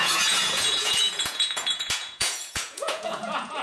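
Glass breaking: a loud crash with a ringing tone, then a scatter of sharp clinks for about two seconds as pieces land and settle.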